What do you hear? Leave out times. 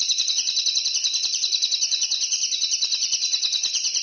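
Bird-training recording of kapas tembak (olive-winged bulbul) and cililin (crested jay) calls.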